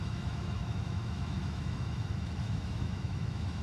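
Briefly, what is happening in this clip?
Freight train in a rail yard: a steady low rumble with faint steady high tones above it.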